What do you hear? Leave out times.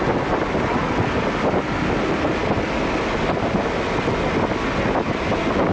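Engine, wind and road noise inside a car's cabin while it is driven hard around a racetrack, loud and steady.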